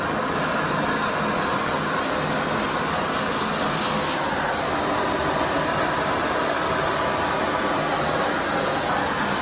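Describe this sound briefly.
Steady loud hissing rush of a torch heating water-filled stainless steel tubing.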